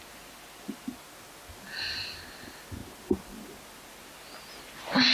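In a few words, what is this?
bedding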